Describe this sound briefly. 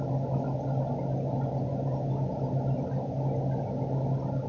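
A steady low hum with a muffled rumbling noise under it, unchanging throughout.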